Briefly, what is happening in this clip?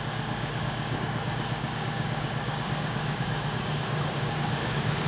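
Colas Rail Freight Class 37 diesel locomotive, its English Electric V12 engine running steadily as it passes close by.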